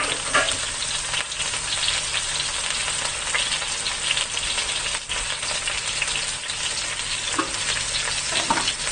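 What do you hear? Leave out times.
Ground spice paste sizzling steadily in hot oil in a metal wok, with a metal spatula scraping and clinking against the wok now and then as it is stirred.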